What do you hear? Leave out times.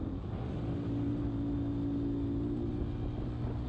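A vehicle engine pulling along a rough dirt track, with steady road rumble throughout. The engine pitch climbs gently.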